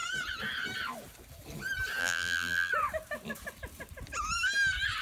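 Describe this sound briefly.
A toddler squealing shrilly while running, three long held squeals, with piglets scampering around her.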